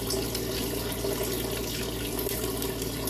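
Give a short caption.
Steady rushing background noise like running water, under faint clicks of a plastic phone holder and its packaging being handled.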